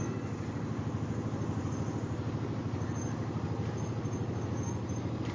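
Small engine running steadily with a fast, even throb.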